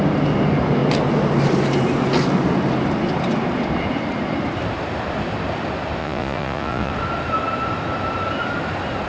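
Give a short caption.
Steady outdoor rushing of wind and river water.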